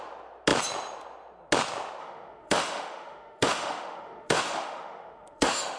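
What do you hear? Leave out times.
9mm Glock 17-pattern pistol, a Polymer80 frame with a Rock Island Armory slide, firing ball ammunition.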